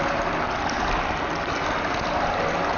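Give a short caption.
Steady rushing, stream-like running-water noise.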